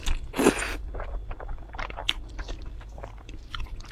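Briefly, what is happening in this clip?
Close-miked person eating: bites and chewing of soft, saucy rice noodle rolls and dumplings, with several louder wet bursts as mouthfuls are taken.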